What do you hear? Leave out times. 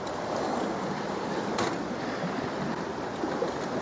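Traxxas TRX-4 RC rock crawler clambering over concrete slabs, its tyres and chassis knocking sharply against the concrete now and then, over a steady wash of lake waves.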